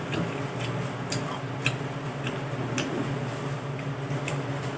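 Eating sounds: faint, irregularly spaced sharp clicks, about ten in all, as someone chews and picks food from the plate with her fingers, over a steady low hum.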